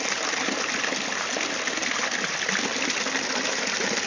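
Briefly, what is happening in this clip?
Small spring-fed waterfall trickling off a rock ledge and splashing steadily into a shallow rock pool.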